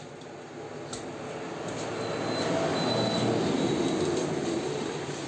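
A passing vehicle's rumble swells to a peak about three seconds in, then fades, with a few faint clicks near the start.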